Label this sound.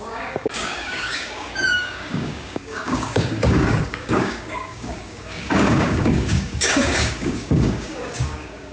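thumps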